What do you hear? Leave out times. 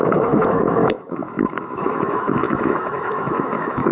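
Water noise heard through a camera submerged in a stream.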